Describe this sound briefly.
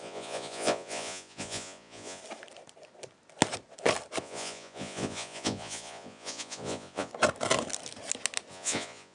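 Packing tape being picked at and peeled off a cardboard shipping box by gloved fingers: irregular crinkling and tearing crackles.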